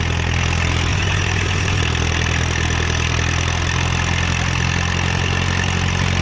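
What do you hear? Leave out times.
Vintage Fordson tractor engine running steadily under load as it pulls a plough through the soil.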